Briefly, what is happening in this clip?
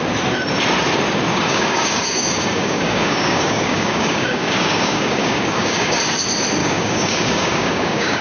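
Fish-net netting machine running: a loud, steady mechanical clatter, with short high-pitched metallic squeaks scattered through it.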